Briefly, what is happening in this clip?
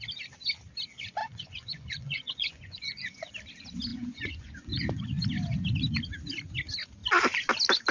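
A flock of young francolins chirping steadily in many short high peeps while pecking at grain.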